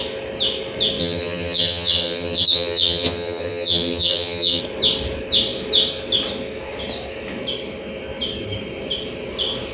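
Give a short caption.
Baby chicks peeping.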